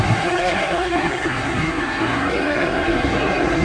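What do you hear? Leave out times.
OS 160 two-stroke engine of a radio-controlled Yak aerobatic model plane running in flight, holding a steady pitch with small shifts for most of the time.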